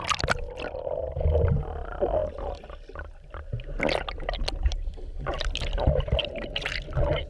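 Muffled underwater water noise as the camera goes under: gurgling and bubbling, with uneven knocks and a low rumble of water moving against the camera.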